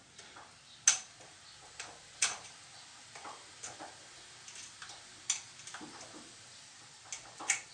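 Light, irregular metallic clicks and ticks from hand work on a coilover shock absorber's top end: a few sharper clicks a second or more apart, among fainter taps.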